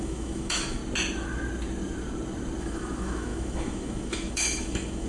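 A spoon clinking against a bowl and plate as guacamole is scooped and spread: two light clicks about half a second in and a few more near the end, over a faint steady hum.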